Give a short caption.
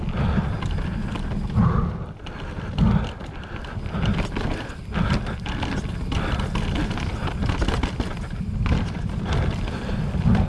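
Enduro mountain bike descending a rough downhill trail at race speed: a steady low rumble of tyres on dirt and rock, with frequent rattling knocks from the bike's frame, drivetrain and suspension.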